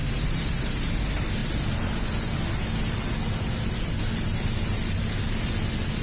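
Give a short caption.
Steady hiss that does not change.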